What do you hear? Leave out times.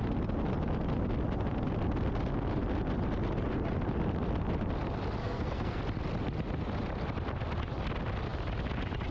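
Wind rushing over the microphone and road noise from a pickup truck towing a boat trailer at highway speed.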